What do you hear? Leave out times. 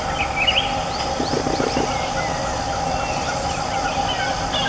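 Forest ambience.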